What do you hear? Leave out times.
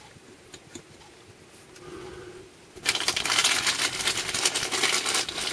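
A few small clicks as a tube is seated in a homemade tube-type 40-meter shortwave receiver.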